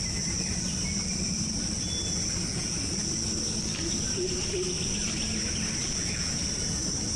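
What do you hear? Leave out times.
Steady high-pitched drone of forest insects.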